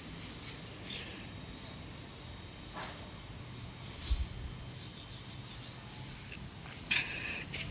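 Steady high-pitched chorus of insects, with a few faint knocks about a third of the way in and near the end.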